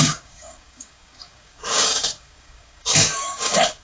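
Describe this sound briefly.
A person gagging, coughing and exhaling hard in disgust after chewing a foul-tasting jelly bean, in a few separate breathy bursts.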